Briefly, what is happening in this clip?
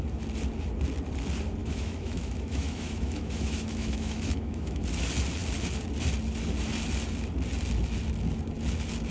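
Car driving through water and heavy hurricane rain, heard from inside the cabin: a steady low rumble of the car and its tyres on the flooded road.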